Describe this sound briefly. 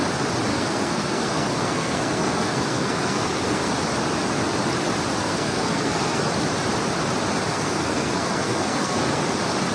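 Creek water rushing steadily over rocks in a shallow rapid, an even, unbroken rush.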